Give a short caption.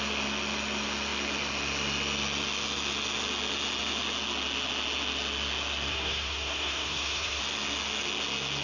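Electric machine polisher with a yellow foam cutting pad running steadily on a car's painted hood, polishing out sanding marks.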